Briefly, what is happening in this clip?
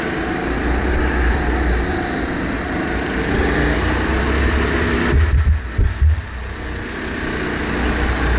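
Two-seat rental go-kart's 270 cc engine running at speed around the track, heard from on board along with the other karts.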